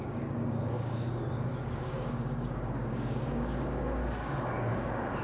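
Steady low rumble of a twin-engine widebody jet airliner on approach with its landing gear down, passing low overhead. A short high chirp repeats about once a second throughout.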